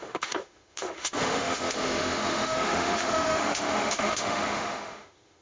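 Pneumatic brad nailer firing a quick string of sharp shots into cedar trim. A loud, steady motor then runs for about four seconds and stops.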